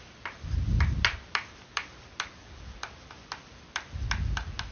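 Chalk writing on a blackboard: a string of sharp, irregular taps and clicks as the chalk strikes and drags across the board, with a couple of low dull bumps from the board.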